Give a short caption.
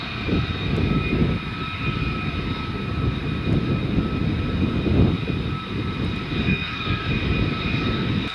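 F-35A fighter's jet engine running.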